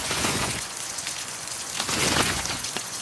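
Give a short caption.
Steady rain falling.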